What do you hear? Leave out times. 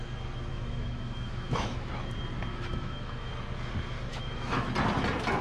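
Irregular knocks, rattles and scrapes of a load of scrap being shifted and roped down on a pickup truck bed, over a steady low hum.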